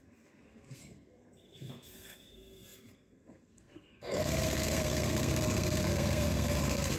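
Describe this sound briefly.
Mannan King chainstitch embroidery machine running steadily while sewing moss stitch, with a constant whine over its rapid needle clatter.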